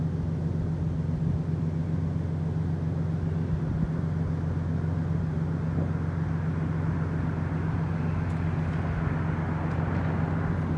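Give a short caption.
Road traffic under a steady low hum.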